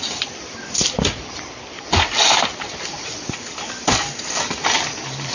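A banana plant's soft stem being chopped down: a few sharp strikes, two of them loud and about two seconds apart, with a brief rustle of leaves and fibres after the first loud one.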